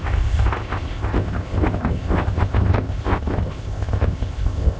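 Strong wind buffeting the microphone in irregular gusts, a heavy rumble, aboard a catamaran moving through choppy water.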